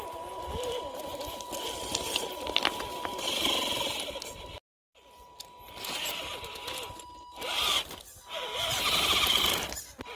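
Electric motor and drivetrain of a scale RC rock crawler whining as it crawls over rocks, the pitch wavering up and down with the throttle, with low rumble from wind on the microphone. The sound cuts out briefly about four and a half seconds in, then carries on.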